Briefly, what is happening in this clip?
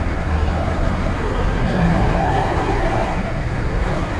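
Honda Rebel 300's single-cylinder engine under way with wind noise, pulling up in pitch through the gears.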